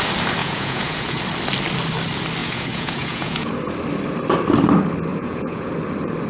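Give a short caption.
Eggplant and ground beef sizzling in a nonstick pan while a silicone spatula stirs and turns them.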